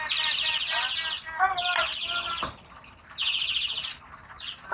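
Small birds chattering in three rapid rounds, with one sharp chop of a heavy knife through a fish steak onto a wooden block about two seconds in, and a lighter knock near the end.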